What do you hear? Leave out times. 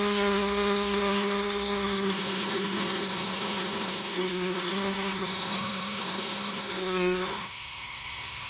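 Cordless hammer drill boring into brick with a 6 mm masonry bit.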